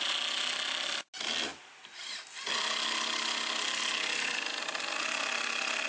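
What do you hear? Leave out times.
Power drill driving exterior deck screws into OSB roof sheathing, in two long steady runs with a short pause between.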